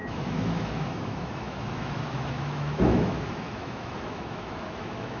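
Car driving through a parking garage: a steady rush of engine and road noise with a low hum under it. A short high beep comes at the very start, and a single loud thump about halfway through.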